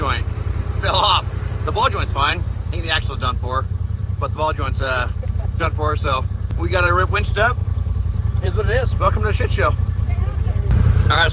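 A Polaris side-by-side UTV engine idling steadily, a low, even rumble, with several people talking over it.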